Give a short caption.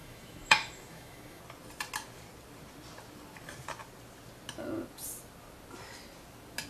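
Metal utensils clicking and scraping against a glass baking dish while a baked casserole is cut and a piece is lifted out: scattered light clicks.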